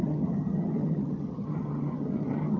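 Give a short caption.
Steady jet aircraft noise in flight: an even, low rumble with little treble and no distinct events.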